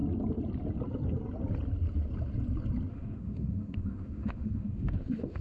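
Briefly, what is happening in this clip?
Scuba divers' exhaled bubbles from their regulators, recorded underwater: low gurgling and rumbling in repeated surges, with a few short wavering tones.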